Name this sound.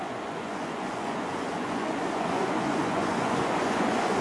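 river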